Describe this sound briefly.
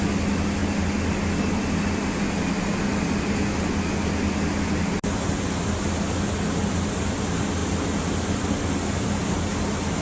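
Horizontal vacuum belt filter plant running.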